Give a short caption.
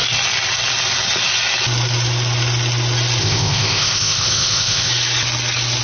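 Beef steak searing in hot oil in a frying pan.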